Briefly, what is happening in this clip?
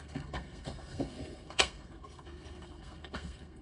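Irregular clicks, clacks and knocks of hard plastic printer parts being handled, pried and snapped together or apart, with a screwdriver working on a gear of the card printer's feeder. A few sharper clacks stand out among the lighter clicking.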